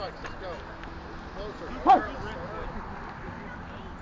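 Indistinct voices carrying across an open field, with one louder, short pitched cry about two seconds in.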